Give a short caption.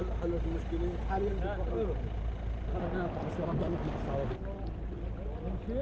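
Indistinct chatter of several men over a steady low rush of water running through a concrete culvert.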